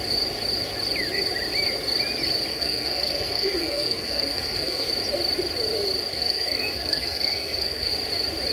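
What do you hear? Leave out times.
Crickets trilling in a steady, high, finely pulsing chorus, with short bird chirps now and then over a faint low background hum.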